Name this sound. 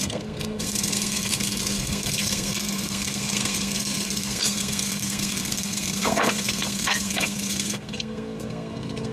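wrench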